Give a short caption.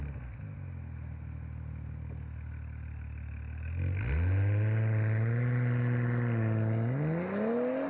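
Porsche Macan S (95B.2) 3.0-litre single-turbo V6 through a Remus axle-back exhaust with cross-over pipe, valves left open. It gives several quick revs at a standstill, settles to a steady idle.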